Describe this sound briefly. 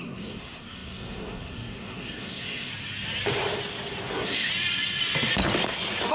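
BMX bike tyres rolling on concrete, getting steadily louder as the riders come closer.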